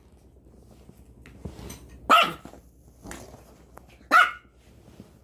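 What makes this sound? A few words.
dog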